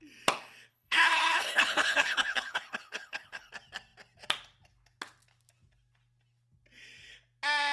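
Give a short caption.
A man laughing hard in two loud bursts, the first preceded by three sharp smacks. A steady low hum underneath.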